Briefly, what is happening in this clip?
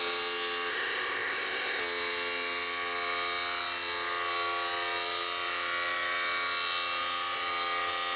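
A steady electric buzz, even and unbroken.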